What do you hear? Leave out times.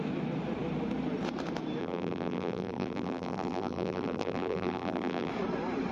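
Many voices talking over one another, with steady vehicle and engine noise underneath.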